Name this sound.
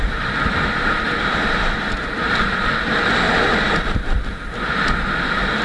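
wind noise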